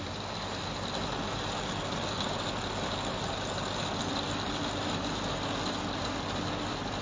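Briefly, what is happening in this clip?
Hail shower: a dense, steady clatter of many small hailstones striking hard surfaces.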